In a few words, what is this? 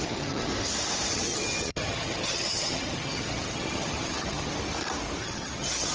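hum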